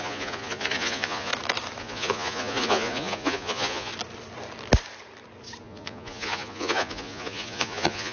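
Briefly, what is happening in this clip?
Lime-green latex twisting balloon being rubbed and twisted by hand, with rubbery squeaks and crinkly rubbing throughout.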